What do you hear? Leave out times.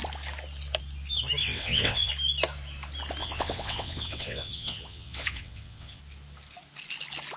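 Topwater fishing lure being worked across a river surface: scattered sharp clicks and small splashes.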